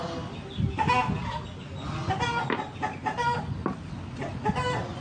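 Chickens clucking in a series of short calls, with a few sharp clicks of a metal spoon against a wooden mortar.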